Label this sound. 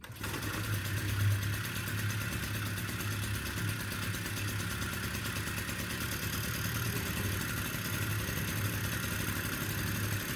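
outboard motor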